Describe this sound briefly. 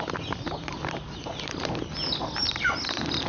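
Chickens clucking and small birds chirping, with scattered light clicks and rustles.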